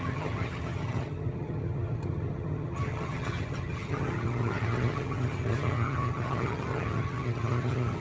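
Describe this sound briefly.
Wood chipper's engine running steadily with a low, pulsing drone.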